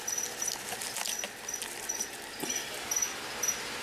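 Dry leaf litter and moss crackling and rustling as it is handled close to the microphone, with scattered clicks. A steady series of short high chirps, about two a second, runs behind it.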